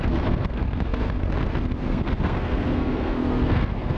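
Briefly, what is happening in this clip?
Small aluminium fishing boat running at speed: outboard motor drone with a steady low tone under loud wind rushing over the microphone.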